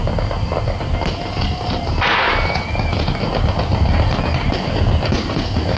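Fireworks display: an irregular run of pops, bangs and crackles from shells bursting, with one louder, longer burst about two seconds in.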